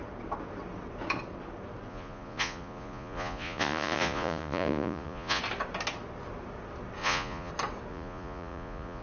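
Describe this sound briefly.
Scattered metal clicks and clanks of hand tools worked against a snowblower engine's crankshaft pulley and set down.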